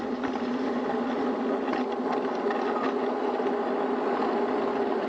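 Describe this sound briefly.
Playmobil toy train's small electric motor and gears whirring steadily as it runs along the track, with a few light clicks from the wheels on the rails.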